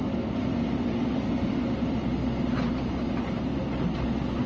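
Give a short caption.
JCB 3DX backhoe loader's diesel engine running steadily under load as the backhoe arm digs and moves soil, with a few short sharp knocks at scattered moments.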